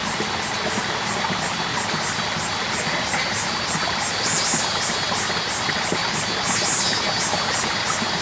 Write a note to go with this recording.
Cicadas called, Stream sound, Frogs called, The upper reaches of the river, Bird sounds, Zoom H2n MS+XY